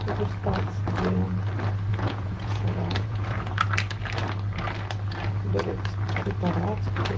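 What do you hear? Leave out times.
Mussels bubbling in a pan of wine sauce.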